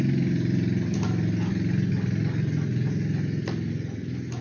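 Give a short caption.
A motor engine running steadily, a low hum that fades gradually, with a few sharp clicks on top.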